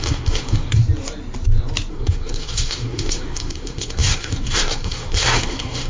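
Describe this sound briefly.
Panini Prizm hobby pack wrappers being torn open and crinkled by hand, a ragged run of crackles and rips, with a couple of dull thumps.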